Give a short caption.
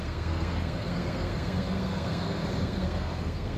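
City bus under way, heard from inside the passenger cabin: a steady low engine drone with road noise.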